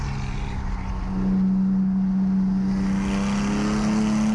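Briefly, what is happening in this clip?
Porsche 997's flat-six engine heard from inside the cabin under hard track driving. Its revs climb and fall again and again as it accelerates, shifts and slows for corners.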